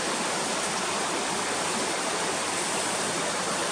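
A river running over shallow rocky rapids: a steady rush of water.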